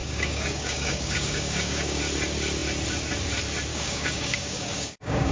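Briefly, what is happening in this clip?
Mee mamak noodles sizzling in a hot steel wok while a metal spatula scrapes and clanks against the pan as they are stir-fried, over the steady roar of the gas burner.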